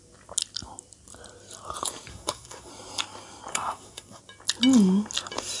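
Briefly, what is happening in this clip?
Close-up chewing and crunching of nachos, tortilla chips with sauce and toppings, in irregular bites with mouth clicks and smacks.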